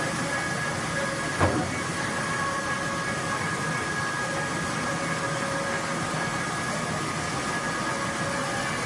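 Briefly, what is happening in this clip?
Machinery running steadily: a loud, even rushing noise with a few steady whining tones, broken by a handful of short knocks.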